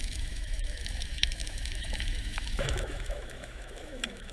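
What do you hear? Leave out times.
Underwater sound picked up through a camera's waterproof housing while snorkelling over a coral reef: a steady, muffled low rumble with scattered sharp clicks and crackles.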